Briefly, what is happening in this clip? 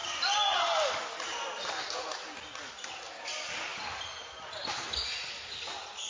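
Indoor volleyball game.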